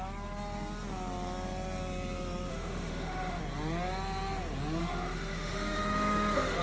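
Heavy-equipment diesel engines running, with a steady low drone under them. One engine's pitch repeatedly sags and climbs back, about four times, as the revs dip and recover.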